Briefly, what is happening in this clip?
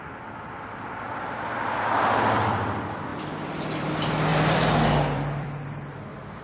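A convoy of vintage trucks driving past one after another on a highway, about eight passes in a row, each swelling and fading with engine and tyre noise.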